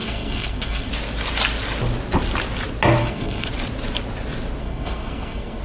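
Wooden spatula stirring and tossing stir-fried crown daisy greens in a nonstick wok, with irregular scrapes and taps against the pan, the loudest about two and a half seconds in. The stirring dies down over the last couple of seconds.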